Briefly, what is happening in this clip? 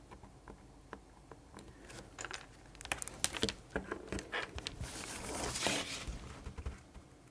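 Amiga A600 mylar keyboard membrane sheet crinkling and crackling as it is handled and flexed, with scattered light clicks and taps.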